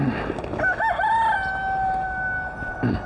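A rooster crowing once in the distance: one long call that wavers at the start and then holds a steady pitch for about two seconds. A short knock comes near the end.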